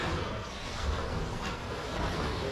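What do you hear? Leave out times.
Radio-controlled electric short course trucks racing on a carpet track: motors whining up and down as they accelerate and brake, over tyre noise, with a few dull knocks.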